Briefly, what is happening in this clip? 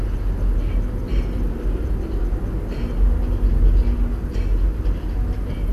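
Dresden suspension railway's cable-hauled hanging car running along its overhead steel rail.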